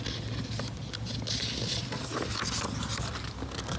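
A page of a hardcover picture book being turned: light rustling and crinkling of the stiff paper with small taps, loudest a little past the middle.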